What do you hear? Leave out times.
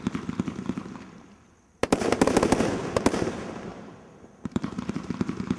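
Stealth 'Midnight' 107-shot firework cake firing in volleys, each a rapid run of launch thumps and loud bangs of bursting shells, with short pauses between them.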